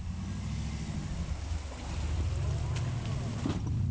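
Willys jeep engine working under load as the jeep drives through a water-filled pit, its note climbing about halfway through, with water sloshing and splashing around the wheels.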